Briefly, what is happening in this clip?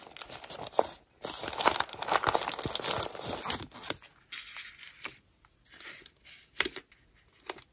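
Close-up rustling, crinkling and tearing of paper stickers and a clear plastic pouch as collage materials are handled and peeled, with many short clicks between.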